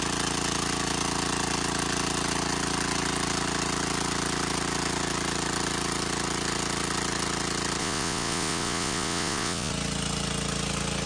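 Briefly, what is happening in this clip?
Engine of a water pump running steadily.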